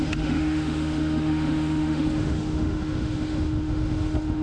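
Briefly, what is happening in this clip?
Outboard motor of a fishing boat running steadily at speed, with water rushing along the hull and wind buffeting the microphone.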